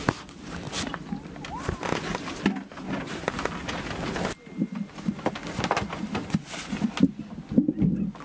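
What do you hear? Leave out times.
Handling noise: cloth and fur rustling, with many scattered small clicks and light knocks and some soft thumps, as of movement on a wooden floor.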